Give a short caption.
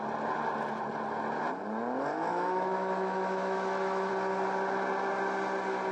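Hovercraft engine running steadily.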